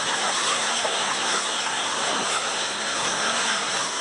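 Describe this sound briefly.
Rushing creek water: small cascades and rapids pouring over boulders, a steady dense rush, with the creek running high after days of rain.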